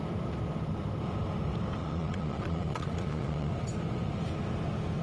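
HOWO truck's diesel engine idling steadily, heard from inside the cab. A few light plastic clicks about one and a half to three and a half seconds in, as a dash panel is handled.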